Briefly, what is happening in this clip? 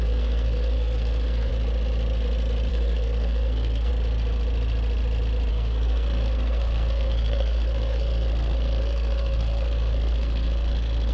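Renault G300 fire truck's diesel engine idling steadily at about 600 rpm, with an even, rhythmic low throb.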